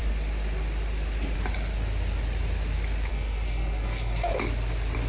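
Steady low room hum with a few light clicks, and a soft knock and clink about four and a half seconds in.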